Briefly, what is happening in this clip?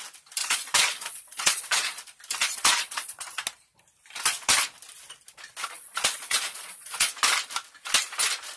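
Wooden hand loom in use.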